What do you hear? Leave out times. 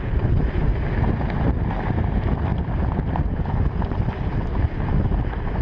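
Steady, loud wind buffeting a GoPro's microphone during a fast mountain-bike descent, mixed with the low rumble of knobby tyres rolling over a gravel road.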